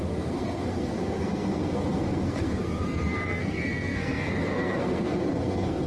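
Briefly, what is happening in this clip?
Steady low rumble of a people-mover ride car running along its elevated track.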